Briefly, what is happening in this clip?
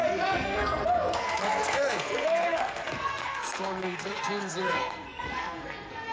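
A basketball bouncing on a hardwood gym floor during play, with voices from the court and stands ringing in the hall.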